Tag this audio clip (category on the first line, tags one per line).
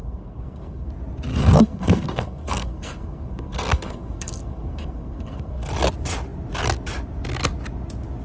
Sound effects > Human sounds and actions
continue
cut
paper